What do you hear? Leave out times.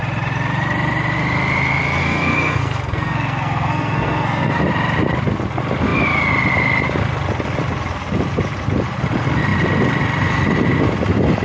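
Motorcycle engine running steadily while riding along a road, with a high whine that rises and falls.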